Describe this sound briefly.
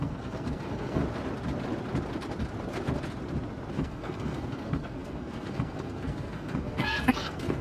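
Heavy rain pouring down in a thunderstorm, loud and steady, with a low hum underneath.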